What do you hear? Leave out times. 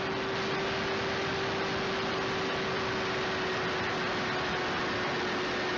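Electric motor and propeller of a FliteTest Bloody Wonder RC foam plane running at a steady throttle, heard from a camera on the plane: an even whine that barely shifts in pitch over a constant rush of air.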